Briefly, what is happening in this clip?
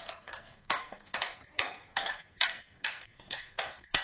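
Metal knife scraping and tapping against the inside and rim of a stainless-steel mixer-grinder jar as thick green chutney is scraped out into a bowl: a quick run of clinks and scrapes throughout.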